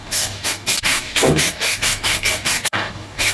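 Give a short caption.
Aerosol spray paint can in use.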